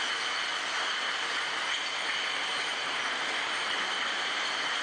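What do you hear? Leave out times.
Glass bottles clinking and rattling steadily against each other as they ride a chain conveyor on a bottle-washing line, with a constant high ringing over the machinery noise.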